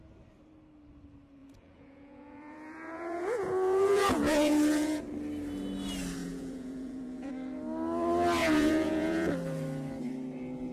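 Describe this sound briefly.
Sport motorcycle engines revving hard in high-speed flybys, the engine pitch climbing and falling repeatedly with about four loud peaks.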